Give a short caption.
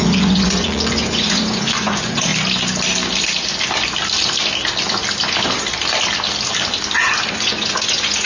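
Steady frying noise, hot oil hissing and crackling with scattered sharp pops throughout.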